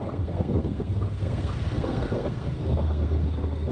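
Motorbike running while being ridden along a street, with wind buffeting the microphone and a low rumble that swells and eases.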